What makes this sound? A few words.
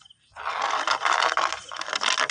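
grass rustling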